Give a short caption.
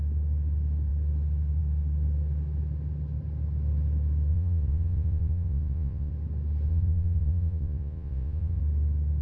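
Small boat's engine running with a steady low drone, with light water and wind noise.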